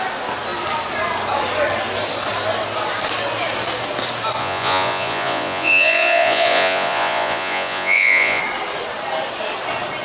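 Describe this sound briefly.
A basketball bouncing as it is dribbled on a concrete court, with short sharp knocks, under indistinct shouting and chatter from the players and spectators.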